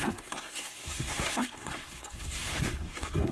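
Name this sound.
water splashing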